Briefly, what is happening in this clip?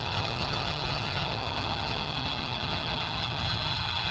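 Massey Ferguson 260's three-cylinder diesel engine working hard, pulling a heavily overloaded trolley with its front wheels lifted.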